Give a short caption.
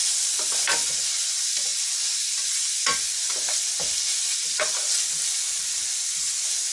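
Chopped vegetables sizzling in oil in a stainless steel frying pan, with the scrape and clack of a utensil stirring them against the pan. A steady frying hiss runs under scattered small taps.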